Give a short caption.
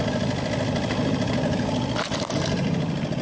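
Hard plastic toys cracking and snapping under a car tyre, a series of sharp cracks in clusters, over the steady hum of the car's idling engine.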